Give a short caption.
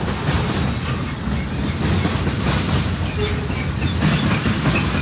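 Freight cars of a manifest freight train rolling past close by.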